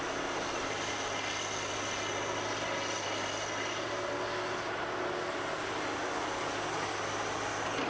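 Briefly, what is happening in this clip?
Heavy diesel earthmoving machinery working at a rock crushing site: a Cat 245B excavator moving broken rock with a crusher running, a steady dense din with a constant low hum and a high whine.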